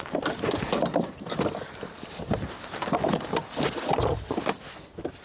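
Irregular clicks, knocks and scrapes of a car battery and its terminal being handled and worked at in the battery tray, hard plastic and metal parts knocking together.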